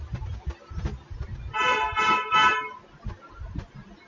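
A vehicle horn honking three short times in quick succession, near the middle, over a low rumble and a few light knocks.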